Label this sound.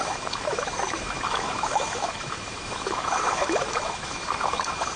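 water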